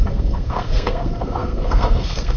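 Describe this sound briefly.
Wind buffeting the microphone in a constant low rumble, with water lapping and slapping against a small fishing boat's hull now and then.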